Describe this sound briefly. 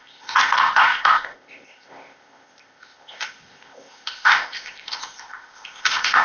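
Paperboard blind box being opened and unfolded by hand.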